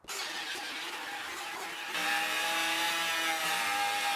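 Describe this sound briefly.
Electric router with a flush trim bit cutting out a window opening in plywood siding.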